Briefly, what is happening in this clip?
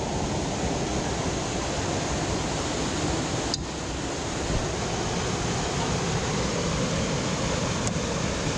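Steady rush of flowing water, a river or waterfall close to the microphone.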